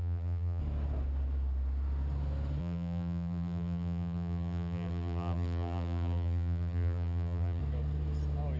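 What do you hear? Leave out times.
Engine of a 4x4 droning steadily from inside the cabin as it is driven slowly over dirt.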